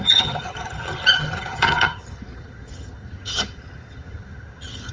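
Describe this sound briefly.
Hand-cranked metal Reliance meat grinder with a biscuit-press plate turning as it extrudes dough.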